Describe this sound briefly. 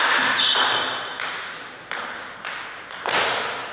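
Celluloid-type table tennis ball struck back and forth by rubber-faced paddles and bouncing on the table.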